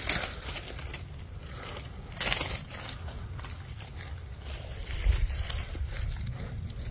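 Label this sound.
footsteps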